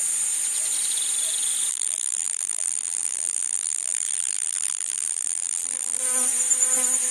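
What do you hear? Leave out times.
Steady high-pitched chorus of insects that runs unbroken throughout.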